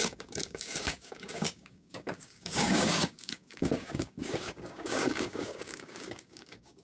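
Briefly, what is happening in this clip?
Packing tape being ripped off a cardboard box and the box and its wrapping handled.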